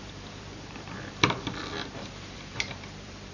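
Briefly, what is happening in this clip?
Light, irregular clicks and taps of a metal loom hook against the plastic pegs of a Rainbow Loom as rubber bands are lifted and looped over.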